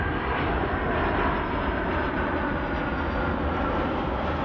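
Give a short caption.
Boeing 757's twin turbofan engines during low passes with the gear down: a steady, loud jet rumble. As the airliner passes overhead, whining tones slide down and back up in pitch.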